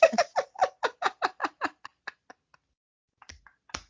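A woman laughing in a quick run of about five "ha" pulses a second that fade out over two seconds or so, followed by a pause with a couple of faint clicks near the end.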